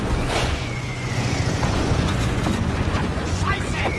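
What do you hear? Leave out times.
War-film battle sound: a motorcycle engine running under shellfire.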